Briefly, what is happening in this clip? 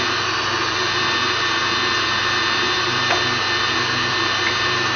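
Battery load tester drawing about 215 amps from a LiFePO4 cell bank, giving a steady whirring rush of air with several steady pitched tones that comes up as the discharge test begins.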